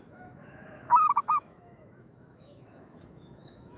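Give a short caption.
Zebra dove (perkutut) cooing.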